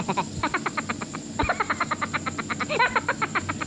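A frog calling: two runs of rapid pulsed croaks at about ten a second, a short run and then a longer one after a brief pause.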